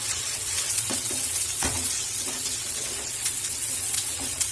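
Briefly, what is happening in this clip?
Coarsely ground green pea paste sizzling in oil in a non-stick pan over a steady hiss.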